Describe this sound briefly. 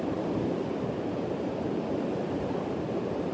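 Steady rush of river rapids: fast water running over rocks.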